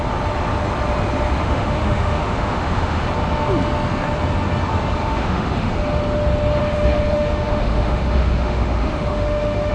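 A steady low rumble with a faint, unchanging hum on top, the kind of constant background noise of a town street.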